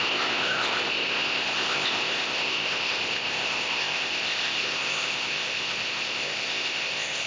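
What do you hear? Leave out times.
R160A subway train with Alstom ONIX propulsion pulling out along an elevated steel structure.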